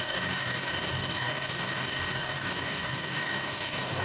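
DeWalt cordless drill running at a steady high speed, its bit boring through wood framing. It winds down and stops near the end.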